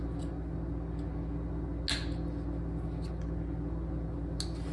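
Small clicks as a flow-regulator insert is pressed into an Eemax inline flow-regulator fitting by hand, with one sharp snap about two seconds in and another click near the end, over a steady low hum.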